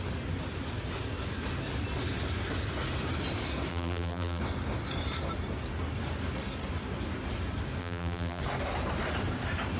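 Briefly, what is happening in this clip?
Freight train of loaded-or-empty coal hopper cars rolling past, wheels clicking steadily over rail joints under a continuous rumble.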